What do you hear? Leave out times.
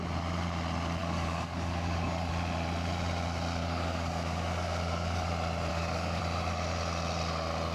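John Deere 7810's six-cylinder turbo-diesel engine running steadily under load while pulling a five-furrow reversible plough through the soil.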